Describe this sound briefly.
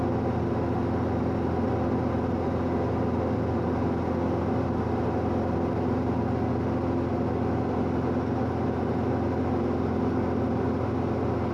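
Esqual VM-1 light sport aircraft's engine and propeller droning steadily inside the cockpit during a climb, an even hum with no change in pitch or level.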